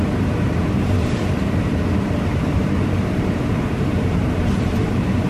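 Steady low hum of room background noise, even throughout, with no distinct sounds.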